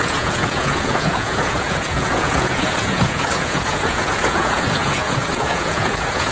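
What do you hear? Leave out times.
Heavy hail falling, a loud, dense, steady clatter of hailstones.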